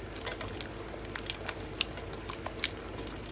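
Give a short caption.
A silicone-coated wire whisk beating a thick, creamy cheese mixture in a glass bowl: wet stirring and squishing with many small clicks, and a few sharper knocks of the whisk against the bowl.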